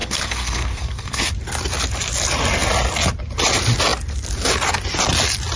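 Cucumber leaves and vines rustling and crinkling in uneven bursts as they are handled and pushed aside, over a steady low rumble.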